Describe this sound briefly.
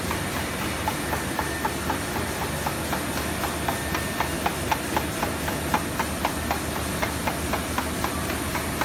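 CHM synchro-fly paper sheeter running, cutting a paper web into sheets.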